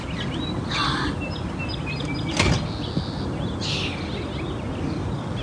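Birds chirping and calling faintly in the background, with one sharp knock about halfway through.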